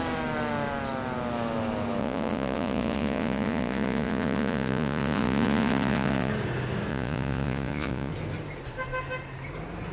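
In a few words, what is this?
fire engine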